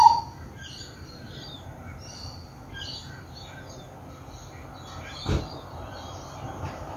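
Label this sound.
butcherbird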